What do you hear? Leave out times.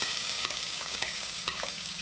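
Garlic and onion sautéing in hot oil in a frying pan: a steady sizzle, with a spatula stirring and clicking against the pan now and then.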